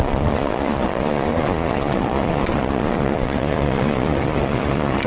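Steady rushing noise of flowing river water and wind on the microphone, with two faint short clicks, one about halfway through and one near the end.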